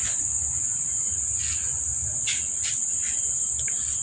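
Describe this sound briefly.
A steady, high-pitched insect chorus buzzing without a break, over a low rumble. Scattered faint clicks run through it.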